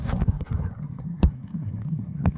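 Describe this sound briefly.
Muffled water noise picked up by a camera held underwater.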